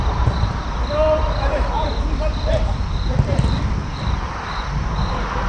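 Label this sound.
insect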